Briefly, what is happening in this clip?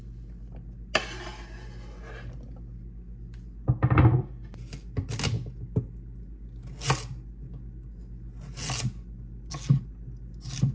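Chef's knife chopping vegetables on a wooden cutting board.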